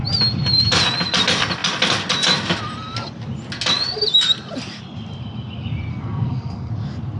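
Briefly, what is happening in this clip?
A metal wire-panel gate and fence rattling and clanking in bursts as a dog jumps up against it and clambers over.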